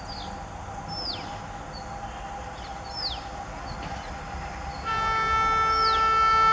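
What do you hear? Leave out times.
WDG-3A ALCo diesel locomotive sounding its horn in three long, steady blasts as it approaches with a passenger train.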